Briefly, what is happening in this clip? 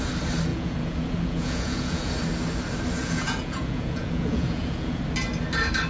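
Hand-pushed ductboard grooving tool cutting a fold groove through fiberglass duct board along a straightedge, in a few long pushes.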